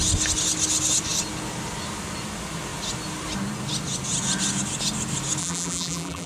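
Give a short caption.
Fledgling barn swallows twittering in three bouts of rapid, high chirps.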